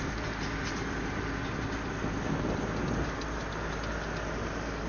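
Deutz tractor's diesel engine running steadily as the tractor drives along, heard from the driver's seat, with light rattling ticks over it.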